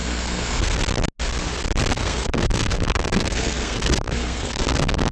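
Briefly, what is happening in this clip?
Emax mini FPV quadcopter's motors running, heard through the analog video link's audio under heavy hiss.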